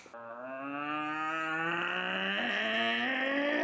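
A person's voice holding one long note that starts a moment in and slowly rises in pitch.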